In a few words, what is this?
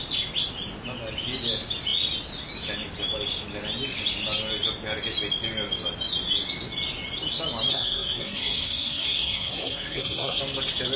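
goldfinch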